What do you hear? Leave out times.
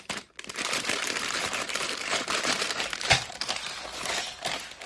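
Toy packaging being unwrapped and handled, crinkling steadily.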